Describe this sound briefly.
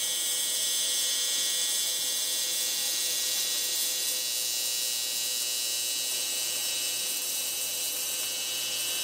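TIG welding arc on a pit-bike intake manifold.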